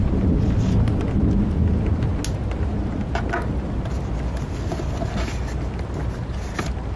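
Rain ambience, a steady hiss with a low rumble in the first couple of seconds, and a few sharp clicks, the loudest about three and a half seconds in.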